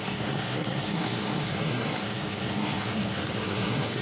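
Steady interior noise of a car cruising at about 200 km/h: a constant low engine drone under even wind and road noise, heard from inside the cabin. There is a small click about three and a half seconds in.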